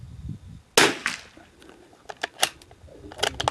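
A single sharp shot from a Christensen Arms Ranger 22 bolt-action rifle firing LAX .22 LR rimfire ammunition, about half a second in. It is followed over the next three seconds by about five quieter sharp clicks.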